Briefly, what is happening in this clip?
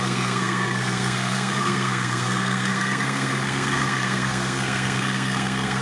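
Off-road 4x4's engine running steadily at low revs while the vehicle wades slowly through a flooded, muddy forest track, heard from inside the cab.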